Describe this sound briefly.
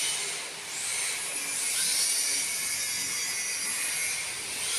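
Electric motors of two RC drift cars whining, rising and falling in pitch with each burst of throttle, over and over.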